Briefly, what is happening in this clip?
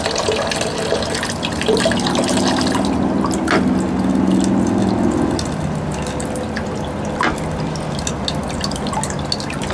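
Water from a small fountain pump pouring out of a bamboo spout into a shishi-odoshi's pivoting bamboo arm and splashing into its basin: a steady trickle and splash.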